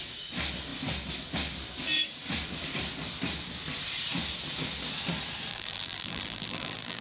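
Many marching feet striking the road in step, a steady beat about twice a second over a constant hiss of outdoor noise.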